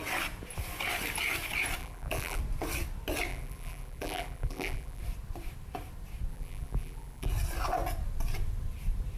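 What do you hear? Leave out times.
Spoon scraping and stirring coarse-ground moong dal as it roasts in ghee in a metal kadhai.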